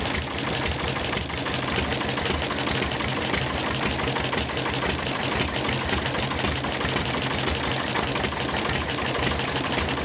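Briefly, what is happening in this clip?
Old single-cylinder stationary engines running. The first fires slowly.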